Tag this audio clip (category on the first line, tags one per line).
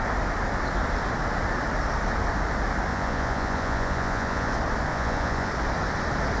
Soundscapes > Nature
weather-data
nature
artistic-intervention
Dendrophone
raspberry-pi
modified-soundscape
field-recording
sound-installation
soundscape
data-to-sound
alice-holt-forest
phenological-recording
natural-soundscape